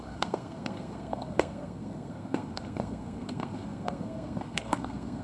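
Baseballs smacking into leather gloves during a game of catch: about a dozen sharp pops at irregular intervals, the loudest near the end, with voices chattering in the background.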